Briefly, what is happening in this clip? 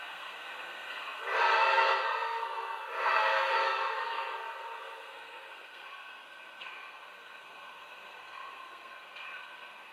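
Lionel VisionLine Niagara model steam locomotive's onboard sound system sounding a multi-tone steam whistle: one long blast.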